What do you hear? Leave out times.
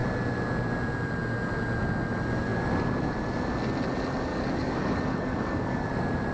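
Model airplane's motor and propeller running steadily in flight, heard from on board: a whine that drifts slowly up and down in pitch as the autopilot works the throttle, over heavy wind rush across the microphone.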